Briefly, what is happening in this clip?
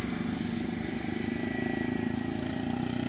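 A motor vehicle engine running steadily close by.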